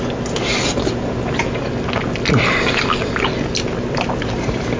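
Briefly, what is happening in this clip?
Close-miked biting and chewing of battered fried lobster: soft crunches of the fried crust and wet mouth smacks.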